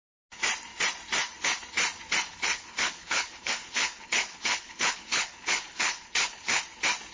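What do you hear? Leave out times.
Air-operated double-diaphragm pump running steadily.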